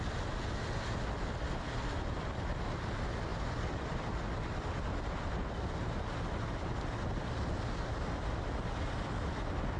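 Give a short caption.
Steady rush of wind on the microphone mixed with tyre and engine noise from a motorcycle riding along a wet road.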